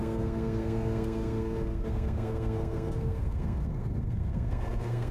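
Rollback tow truck's engine and bed hydraulics running as the bed is tilted, a low rumble with a steady whine over it that drops away about three and a half seconds in. The PTO is not kicking the engine speed up as it should.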